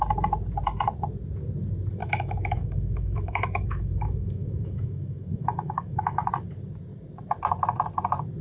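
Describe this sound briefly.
Typing on a Lofree 1% transparent mechanical keyboard: runs of keystrokes clicking in quick clusters with short pauses between them, over a steady low rumble.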